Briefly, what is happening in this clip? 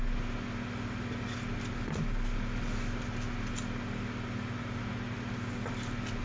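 Trading card packs and cards being handled: scattered light clicks and rustles, and a few soft bumps, over a steady low hum.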